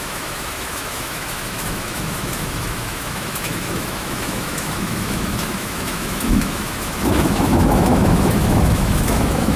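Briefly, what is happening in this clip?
Steady rain mixed with the whoosh of a ceiling fan.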